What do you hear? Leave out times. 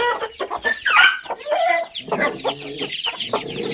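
A flock of Aseel chickens: many chicks peeping continuously in a high chorus, with lower clucking from the older birds underneath.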